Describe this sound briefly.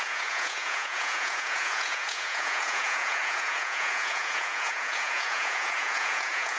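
Audience applause: many people clapping, breaking out all at once and holding steady.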